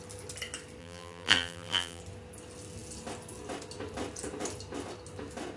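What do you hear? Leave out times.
Ghee melting in a hot nonstick kadhai, with faint crackling and small ticks as a silicone spatula scrapes and spreads it across the pan.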